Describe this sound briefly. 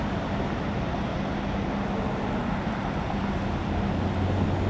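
Steady drone of vehicle engines running and roadway traffic, with a constant hum.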